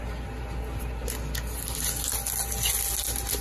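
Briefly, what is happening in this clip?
Thin clear plastic wrapping being peeled and pulled off a small cardboard product box.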